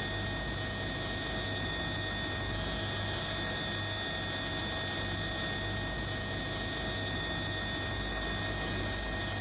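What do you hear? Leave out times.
Helicopter cabin noise: steady engine and rotor drone with several high, steady whining tones.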